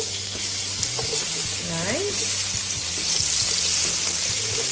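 Sliced onions sizzling in hot oil and pork-chop drippings in a non-stick frying pan as they are sautéed and moved about with tongs. The sizzle gets louder in the second half.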